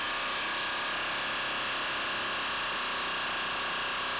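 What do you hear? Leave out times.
Pneumatic air chisel hammering continuously and loudly on a lower control arm bolt that is rusted and seized in its bushing.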